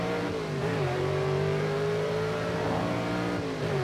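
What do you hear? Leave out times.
1956 Chevy 210 drag car's engine at full throttle on a drag-strip pass.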